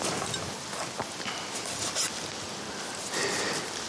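Knife cutting through wild boar meat along the backbone: faint, scattered small clicks and soft scraping.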